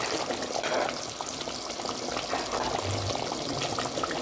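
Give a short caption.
Thick walnut and pomegranate stew (fesenjan) bubbling in a pot: a steady simmering hiss with frequent small pops as bubbles burst.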